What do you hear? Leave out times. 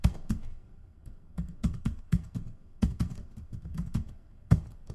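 Typing on a computer keyboard.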